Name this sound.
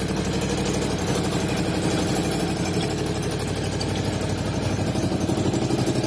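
motorcycle engine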